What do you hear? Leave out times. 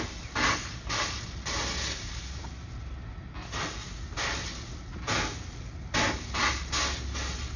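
Liquid flux sizzling on a hot copper pan during tinning.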